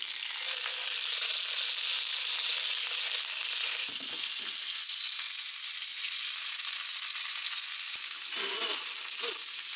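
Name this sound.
frying meat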